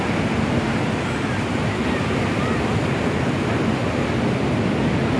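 Sea waves breaking on the shore: a steady rush of surf, with wind buffeting the microphone.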